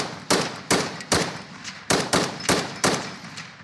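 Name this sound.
machine gun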